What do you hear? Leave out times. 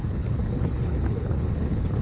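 Helicopter-type turboshaft gas turbine engine of a street rail buggy running steadily under way, a constant high turbine whine over a heavy low rumble.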